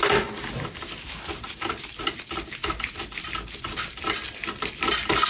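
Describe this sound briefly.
Small metallic clicks and taps of a Phillips screwdriver and gloved hand working inside a desktop PC case, undoing motherboard screws.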